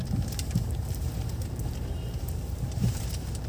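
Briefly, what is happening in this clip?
Low, steady rumble of slow-moving traffic heard from inside a car's cabin, the car crawling beside heavy trucks, with a few sharp clicks and knocks from the car on a rough road.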